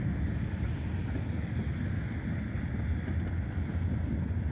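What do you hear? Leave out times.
KTV-57 service tram towing two Tatra T3SUCS tramcars past: a steady rumble of steel wheels on the rails, with wind buffeting the microphone.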